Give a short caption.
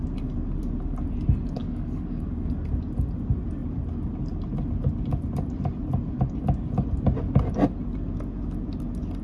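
A spatula stirring a thick creamy dressing in a ceramic mug.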